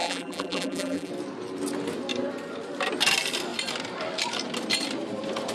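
Pennies clinking and dropping in a 2p coin pusher machine: a string of short metallic clicks, thickest about three seconds in.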